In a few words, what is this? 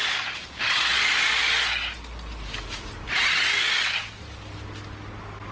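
chainsaw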